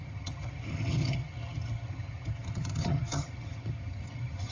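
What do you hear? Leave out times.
Kitchen sink faucet's pull-out spray head being handled.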